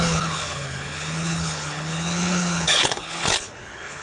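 A motor's low hum, wavering slowly up and down in pitch, fades out about three seconds in; two sharp knocks follow close together.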